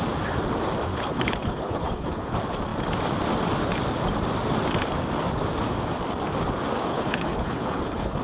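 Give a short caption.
Wind rushing over the microphone of a camera on a moving mountain bike, mixed with the rumble of tyres rolling over a dirt forest trail.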